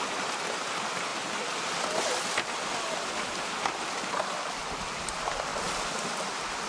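Steady rush and splash of water pouring from inlet pipes into a shallow tank crowded with eels, with water sloshing as eels are netted. A few sharp knocks and splashes cut through, the clearest about two and a half and three and a half seconds in.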